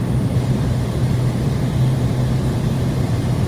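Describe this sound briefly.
Cabin noise inside a Cessna 208B Grand Caravan EX in cruise flight. The single turboprop engine and propeller make a loud, steady drone with a constant low hum.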